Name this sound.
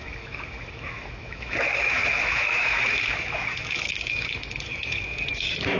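water splash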